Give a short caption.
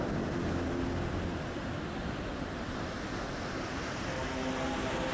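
Ambient soundtrack: a steady rushing wash like surf or wind.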